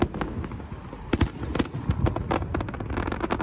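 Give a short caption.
Aerial fireworks going off close by: a dense, continuous run of sharp cracks and pops from bursting shells and crackling stars.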